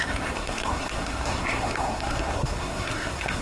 path of seasons, vineyard, piramida - soft rain, wires
12 August 2014, ~20:00